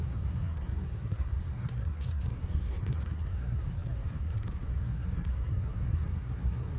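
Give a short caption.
A steady low rumble with scattered light clicks and rattles, as of a bunch of asparagus spears knocking together while handled.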